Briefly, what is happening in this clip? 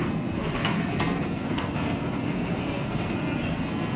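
Rail crane rolling along the track: a steady rumble of wheels on rail, with a few sharp clacks as the wheels cross rail joints.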